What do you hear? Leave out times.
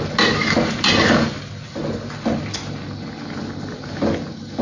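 Metal spatula scraping and clanking against an aluminium wok in a few short bursts while water spinach is stirred in a little simmering broth, with a faint bubbling between the strokes.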